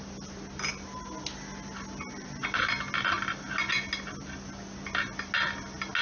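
Light metallic clinks and scrapes of a stainless-steel spoon and idli mold as oil is spread into the mold's cups, coming in short clusters, with the loudest sharp clink near the end.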